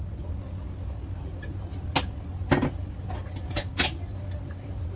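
Four sharp clicks and light knocks from a glass bottle of light soy sauce being handled and set down, starting about two seconds in, over a low steady hum.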